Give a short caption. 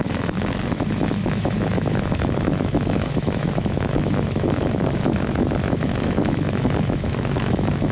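Single-axle two-wheel tractor's engine running steadily as the machine drives across the field.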